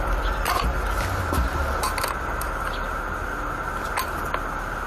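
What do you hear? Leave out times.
A flat stamped steel wrench clinking against a nut and the milling machine's gearbox housing as it is fitted on.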